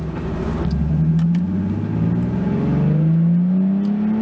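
Nissan 370Z's 3.7-litre V6 through an Auto Dynasty cat-back exhaust, heard from inside the cabin, accelerating through the gears of its manual gearbox. The engine note climbs, drops back at each upshift, and climbs again, several times over.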